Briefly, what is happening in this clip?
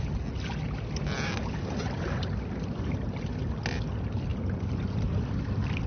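Wind buffeting the microphone and water washing along the inflatable hulls of a small Minicat catamaran under sail: a steady low rumble with a few short crackles.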